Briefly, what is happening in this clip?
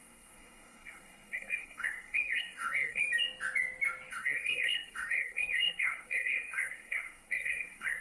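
Yellow-vented bulbul (trucukan) calling in two long runs of quick chattering notes that jump up and down in pitch.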